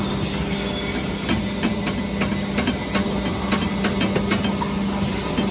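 Conveyor roller bearing assembling machine humming steadily, with a run of light, evenly spaced ticks, about three a second, in the middle as its chuck closes on a steel roller tube.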